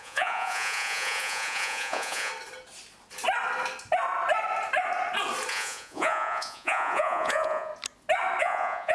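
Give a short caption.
A young beagle barking over and over in quick, high-pitched yaps, with only brief pauses. It is frustration barking at a tin holding a liver treat that he cannot get open.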